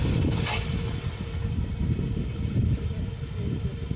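Low rumble of a car's engine and tyres as the car drives forward off a pair of test rollers, with one sharp click under a second in. The sound slowly fades.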